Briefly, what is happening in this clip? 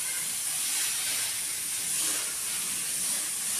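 Water spraying at a car wash, a steady hiss that swells and eases a little.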